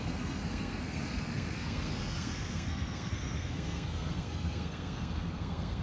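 Wind buffeting the microphone: a steady rushing noise with a heavy, fluttering low rumble.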